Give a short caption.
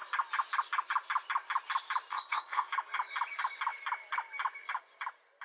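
Yellow-billed cuckoo calling.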